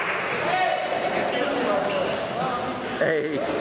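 Many voices chattering at once, echoing in a large gym hall, with a single thump right at the start.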